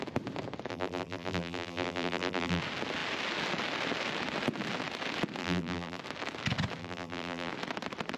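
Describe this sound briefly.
Fireworks display.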